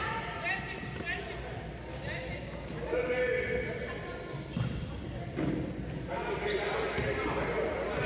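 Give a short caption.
Basketball game sound in a large gym hall: a ball bouncing on the hardwood floor, with voices calling out from players and spectators throughout, the sound echoing in the hall.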